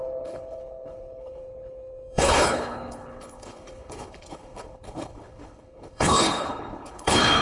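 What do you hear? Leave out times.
Pistol shots hitting steel targets, each impact leaving the steel plate ringing with a clear metallic tone that fades slowly.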